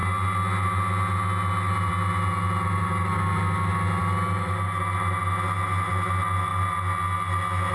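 Multirotor drone's electric motors and propellers humming steadily in flight, a whine with several steady pitches that waver only slightly.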